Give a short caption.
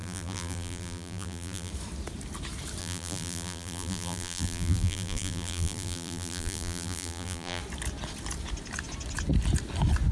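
Boston terrier tearing and chewing grass, with faint crunching clicks.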